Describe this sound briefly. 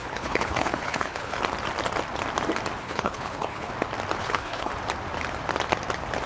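Steady heavy rain falling, a dense hiss of countless fine drop ticks.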